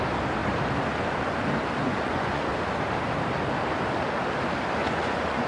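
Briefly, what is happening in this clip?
Steady rushing noise of river water and wind, with a loaded motor cargo ship passing at a distance.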